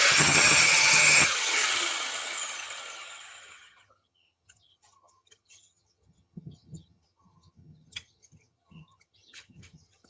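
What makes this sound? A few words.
angle grinder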